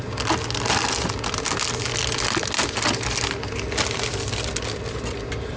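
Clear plastic bag crinkling as model kit sprues are handled and taken out of it, with a few sharper crackles about two seconds in.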